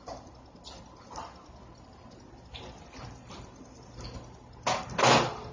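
Mouth noises of someone eating a mushroom Swiss burger: faint wet smacks and clicks while chewing, then a louder short noisy burst near the end.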